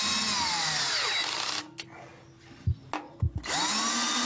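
DeWalt cordless drill run as a driver on transmission pan bolts. Its motor whines up, then drops in pitch and stops after about a second and a half. A few knocks follow as it is moved to the next bolt, and the drill spins up again for another bolt near the end.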